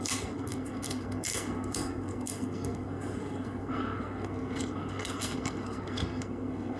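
Glossy trading cards (1992-93 Stadium Club basketball) flipped through by hand, their edges snapping and clicking against each other. There are four sharp clicks in the first two and a half seconds, then softer ticks and slides, over a faint low hum.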